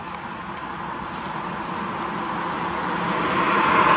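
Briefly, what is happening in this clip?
A motor vehicle passes.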